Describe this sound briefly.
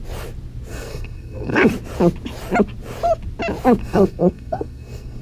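Pomeranian puppy play-growling and yapping in short, irregular bursts while biting at a finger.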